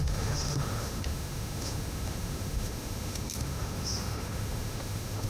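Low background hiss with a few faint, scattered clicks.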